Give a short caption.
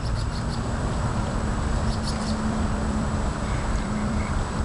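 Steady traffic noise.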